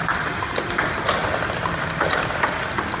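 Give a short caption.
Table tennis rally.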